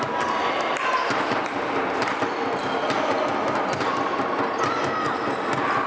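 Handball being played in a sports hall: the ball bouncing on the wooden court and players' shoes thudding and squeaking on the floor, with players' and spectators' voices in the background.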